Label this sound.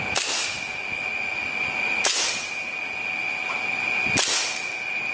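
airsoft pistol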